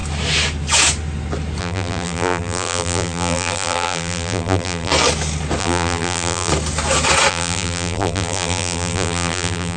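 Packing tape pulled off the roll and pressed onto a cardboard box: a series of short rasping strips at irregular intervals, over a steady low hum.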